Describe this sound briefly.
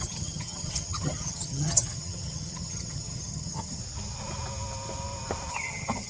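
Outdoor ambience: a steady high insect drone with scattered sharp clicks and a few brief high rising squeaks.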